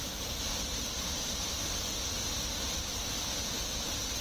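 Muddy floodwater rushing in a torrent over rocks: a loud, steady roar of churning water.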